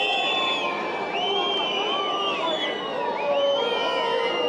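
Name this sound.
crowd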